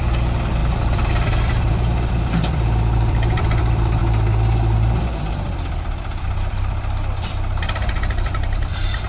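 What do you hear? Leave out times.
Diesel engines of a farm tractor and a backhoe loader running at a steady idle. There are clunks and the thud of soil as the backhoe bucket empties into the tractor's trolley.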